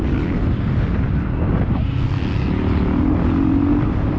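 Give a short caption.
Motocross bike engine heard close up through the onboard camera's microphone, revving hard and backing off over and over as the throttle opens and closes.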